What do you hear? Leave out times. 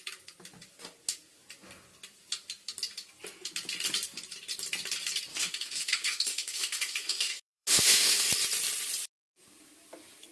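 Liquid heating in an aluminium cooking pot, sizzling and crackling, the crackles growing denser and louder. After a short gap, a spell of loud, dense sizzling cuts off suddenly, and a quieter steady sound follows.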